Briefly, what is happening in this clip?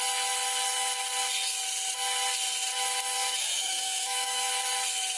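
Vertical bandsaw cutting through a piece of old steel file. It drops almost to quiet.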